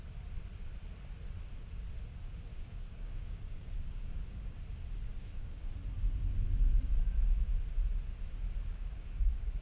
concrete tube, probably for wastewater once, now only for winds
Muggia, Trieste, Italy, 6 September